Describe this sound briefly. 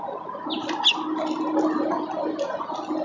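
Sharp clicks and taps of a male house finch pecking and cracking seeds on a platform feeder, close to the microphone.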